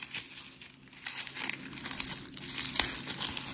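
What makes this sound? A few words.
paper wrapping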